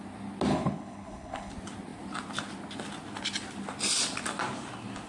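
Handling sounds from a gift box with a foam tray, phone cases and a small Bluetooth speaker: one sharp knock about half a second in as the speaker is put back into the box, then scattered light clicks and a short hiss a little past the middle.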